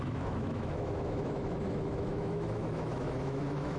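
Quest Kodiak's turboprop engine and propeller running with a steady drone as the aircraft rolls out on the runway just after touchdown.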